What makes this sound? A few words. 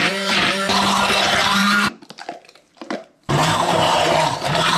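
immersion blender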